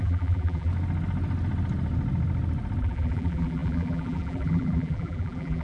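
Small skiff's motor running steadily under way, a constant low hum with a rush of wind and water over it.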